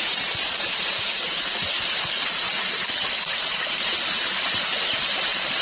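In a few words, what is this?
campfire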